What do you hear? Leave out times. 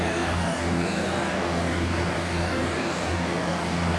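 General Electric W-26 window box fan started on high.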